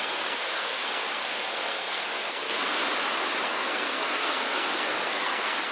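Steady wind in the forest trees: an even rustling hiss of leaves and branches with no distinct events, a little louder from about two and a half seconds in.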